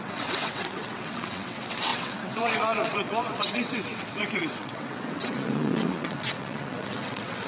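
Tennis balls struck by racquets in a practice rally, a sharp pop every second or two, with people's voices talking faintly in between.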